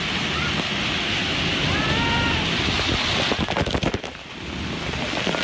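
Water-park waterfall pouring onto inflatable tubes and the river: a loud, steady rush of falling water. About two-thirds through comes a quick spatter of splashes, and after it the rush is lower.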